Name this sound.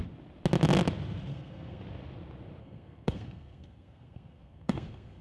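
fireworks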